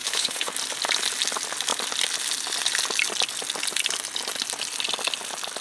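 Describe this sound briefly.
Steady rain pattering, mixed with the sizzle of battered fritters deep-frying in a pan of hot oil.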